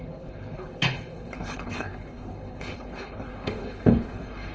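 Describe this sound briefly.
Ceramic bowls and plates clinking and knocking against each other as they are lifted out of a kitchen cabinet.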